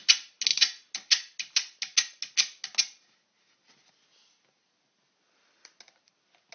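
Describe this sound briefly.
A toy poodle puppy's teeth and paws clicking and clacking on a hard plastic frisbee.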